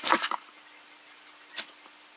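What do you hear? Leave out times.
Hands handling a small circuit board and its plastic LEDs.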